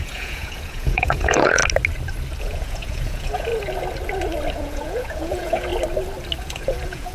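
Swimming-pool water heard from a camera held underwater: a muffled low sloshing, with one loud burst of water noise lasting under a second about a second in. Faint wavering tones, like muffled voices carried through the water, follow in the second half.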